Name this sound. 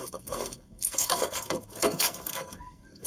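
keys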